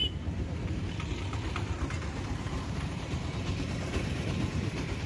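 Auto-rickshaw engine running at low speed with a steady low rumble as the three-wheeler pulls in to park, heard from inside the passenger cab. A short high beep sounds just after the start.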